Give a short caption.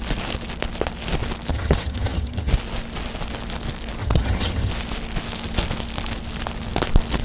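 Bubble wrap twisted and squeezed by hand: crinkling plastic with irregular sharp pops of bursting bubbles, a handful much louder than the rest.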